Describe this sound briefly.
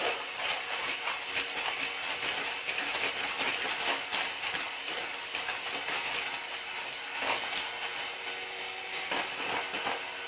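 Electric hand mixer running steadily, its beaters whipping an egg mixture and knocking against the bowl.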